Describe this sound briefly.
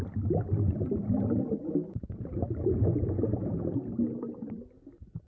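Muffled underwater sound from a submerged camera in shallow seawater.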